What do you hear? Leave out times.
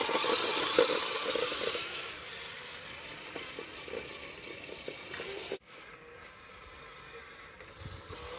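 Electric motor and gearbox of a WPL B24 GAZ-66 6x6 RC truck running as it crawls over loose dirt towing a trailer.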